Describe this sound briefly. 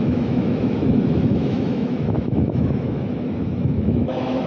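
Rhaetian Railway electric trains running through the station: a steady rumble of wheels on rails with a few brief high wheel squeals.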